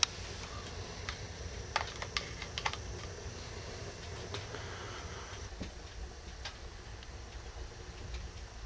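Sharp plastic clicks of battery-powered LED lights being switched: a wall-mounted LED light switch and a push-on ceiling LED light. The clicks come scattered, the loudest a little under half a second in and a quick cluster around the middle, over a low steady rumble.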